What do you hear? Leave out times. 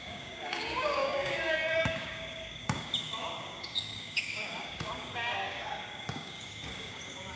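Basketball bouncing on a hard court during a pickup game, with short impacts scattered throughout, under players' shouting and calling voices.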